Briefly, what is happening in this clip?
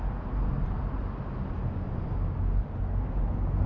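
Outdoor street ambience: road traffic noise with a steady low rumble.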